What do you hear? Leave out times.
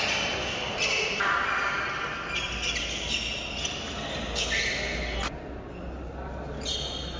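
Badminton rackets striking a shuttlecock in a doubles rally, a string of sharp hits, over the steady chatter and calls of a crowd of spectators in a large, reverberant hall.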